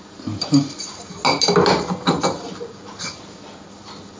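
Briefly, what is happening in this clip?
Metal clinks and knocks as a grinding wheel and its fittings are handled and fitted onto the spindle of a saw blade sharpener.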